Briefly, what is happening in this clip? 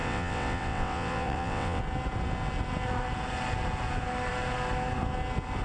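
Motor and propeller of a small RQ-11 Raven-type unmanned aircraft, heard from a camera on board in flight: a steady whine over a rush of air.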